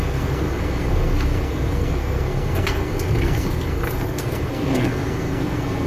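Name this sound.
diesel engine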